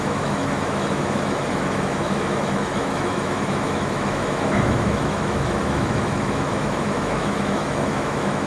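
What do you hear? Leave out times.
Steady background noise.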